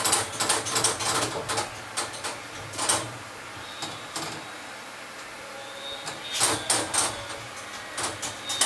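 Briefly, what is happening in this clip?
Irregular clusters of quick clicks and rattles from a kitten scrambling about a wire-floored cage and its plastic litter tray while it plays at a hand.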